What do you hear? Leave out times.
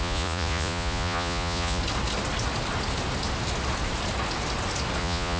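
Steady rain falling, with scattered single drops striking close by and the rain growing louder in several spells.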